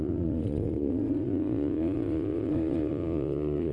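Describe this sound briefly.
Kawasaki sport quad's engine revving hard under full throttle. Its pitch climbs and falls over and over.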